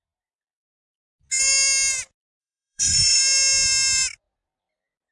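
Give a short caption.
A farm animal bleating in loud, steady-pitched bleats.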